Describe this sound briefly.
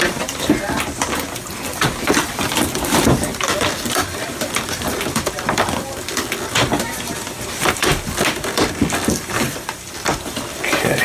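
Hard plastic parts of a PJ Masks HQ playset clicking and knocking together as its clear plastic elevator tube is worked into the base: irregular sharp clicks, a few of them louder.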